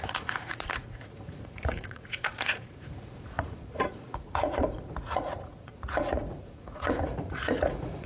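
Chef's knife cutting a red bell pepper into chunks on a wooden chopping board: irregular sharp taps of the blade striking the board, coming faster and louder in the second half.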